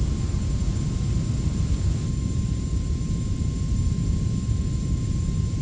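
Steady low rumbling noise with a faint steady high tone over it, cutting off abruptly at the end.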